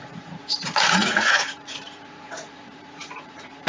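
Handling noise about a second in, then a single sharp clack near the end as an aluminium frame extrusion is set down on the table.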